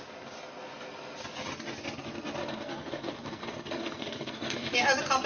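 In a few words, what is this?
butane torch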